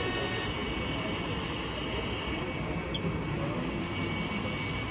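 Steady running sound of an H0-scale model SNCF BB 67000 diesel locomotive passing slowly, over a continuous background hum.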